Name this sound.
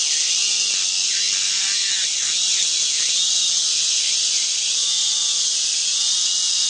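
chainsaw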